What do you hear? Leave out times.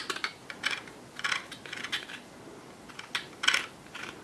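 Thin metal pick scraping and clicking in the gap where the blade meets the wood handle of a Case XX boning knife, working grime out of the joint. It comes as irregular clusters of quick, light clicks with short pauses between them.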